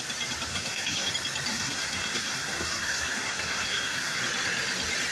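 Diesel engine of a tracked hydraulic excavator running steadily, with a hiss that gets a little louder about halfway through.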